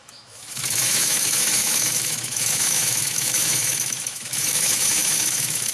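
Sewing machine running, stitching a hem strip of cloth: a fast, even rattle that starts about half a second in, eases briefly past the middle, picks up again and stops near the end.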